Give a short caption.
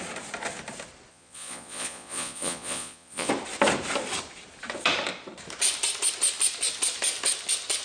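Bristle brush scrubbing a soapy, wet engine bay, including a ribbed rubber intake hose, with back-and-forth strokes.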